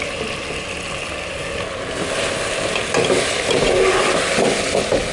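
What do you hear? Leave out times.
A metal ladle stirring and scraping through meat pieces in a steel pot, with frequent clinks and knocks against the metal.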